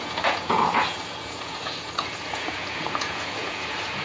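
Wooden spatula stirring thick butter chicken gravy in a pan, with a few light clicks and knocks of utensils against the pan, the sharpest about half a second in and a small cluster near one second.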